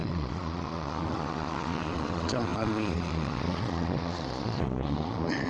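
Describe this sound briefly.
Steady city street traffic noise: a continuous low rumble of passing cars, with snatches of nearby voices.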